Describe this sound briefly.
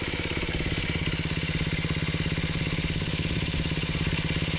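Honda R&P's 50cc single-cylinder four-stroke engine, heard through a one-off exhaust made from the modified stock header pipe and a stainless silencer.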